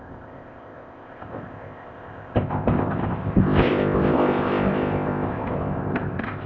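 A large explosion at a tank about three and a half seconds in: a sudden blast followed by a rumble that fades over a couple of seconds. A few dull thuds come before it, and several sharp cracks of gunfire follow it.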